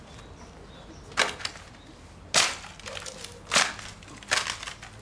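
Wooden crates clattering as they are dropped and stacked onto a pile: four loud, sharp wooden knocks about a second apart, some followed by a quick smaller rattle.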